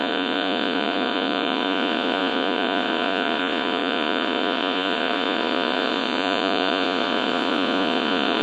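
Model train running on a layout: Burlington Northern model diesel locomotives pulling hopper cars, a steady whirring rumble of wheels and motors on the track, a little louder near the end as the locomotives come closer.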